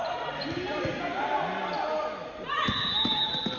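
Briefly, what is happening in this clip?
A basketball being dribbled and bounced on the court during play, giving repeated knocks that echo in a large sports hall, mixed with players' shouted voices.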